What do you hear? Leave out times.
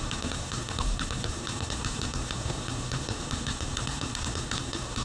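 Fingernails tapping and scratching on a clear plastic snorkel mask.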